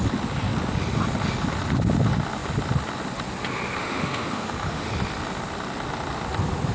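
Galiceno horses galloping and trotting on grass pasture: faint hoofbeats, with a few louder dull thuds scattered through.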